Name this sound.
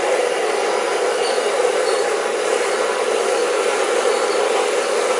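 pot stirring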